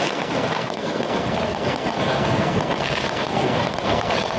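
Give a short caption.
Strings of firecrackers going off in a dense, continuous crackle of rapid sharp bangs.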